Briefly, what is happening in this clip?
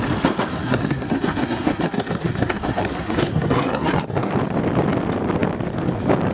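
Toboggan sled running fast down a steel chute: a continuous rumbling rattle from the sled in the metal track, with many small knocks.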